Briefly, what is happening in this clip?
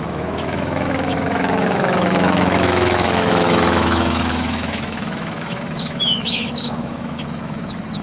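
A light single-engine propeller airplane flying low overhead.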